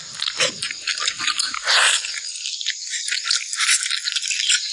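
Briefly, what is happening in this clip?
Close-up gnawing and chewing on a braised beef spine bone: sharp, irregular crunches as teeth bite through the crunchy cartilage (脆骨) on the bone.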